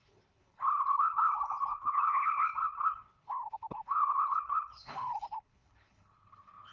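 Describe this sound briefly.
Zebra dove (perkutut) cooing: phrase after phrase of rapid, stuttering trilled coos near one pitch, with short breaks between phrases.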